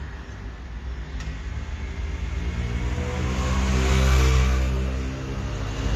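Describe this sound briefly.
Street traffic: a car drives past.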